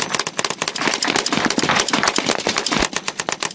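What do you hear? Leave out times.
Sustained small-arms gunfire in a firefight.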